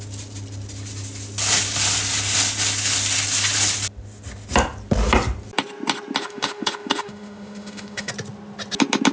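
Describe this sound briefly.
Kitchen knife chopping eggplant on a wooden cutting board in quick runs of strokes in the last part, over a low steady hum.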